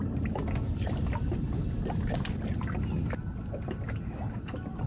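Small waves lapping against a fishing boat's hull, with scattered light taps and knocks.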